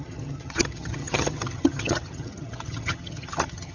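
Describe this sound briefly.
Hands sloshing and squelching through thin red mud slurry in a plastic tub, mashing a soft lump of red dirt, with irregular wet splats and clicks.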